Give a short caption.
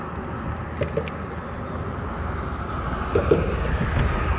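Steady wind noise over open water around a small aluminium fishing boat, with short sounds coming in quick pairs several times.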